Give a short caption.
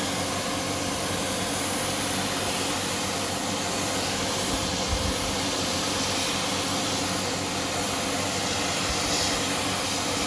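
Bosch electric paint sprayer running steadily: the motor's drone under a hiss of air and paint from the spray gun.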